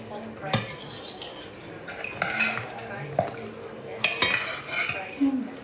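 Scattered light clinks and knocks, like dishes or cutlery being handled, with sharper knocks about a second in and just past four seconds.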